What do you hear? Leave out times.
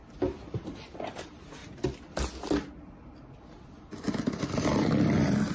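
A cardboard parcel being unboxed by hand: packing tape torn off, cardboard flaps handled, and plastic bubble wrap and packets crinkling, with scattered taps and knocks.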